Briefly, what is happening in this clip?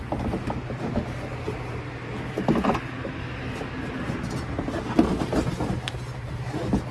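Felt rear fender liner of a B6 Audi A4 rustling and scraping as it is pushed back into the wheel arch by hand, with scattered clicks and knocks, over a steady low hum.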